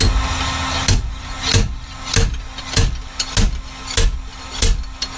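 Steady hammer blows, about nine, roughly two every second and a bit, striking a pilot bearing puller to work a tight pilot bearing out of the back of the crankshaft.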